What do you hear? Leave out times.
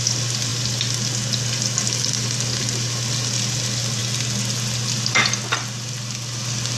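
Chopped aromatics sizzling steadily in hot oil in a nonstick frying pan.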